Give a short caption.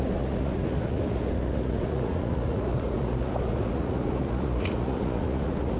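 Steady, even rush of stream water, strongest in the low range and unchanging throughout.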